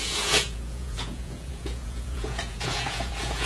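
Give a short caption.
A paper envelope being torn open and handled.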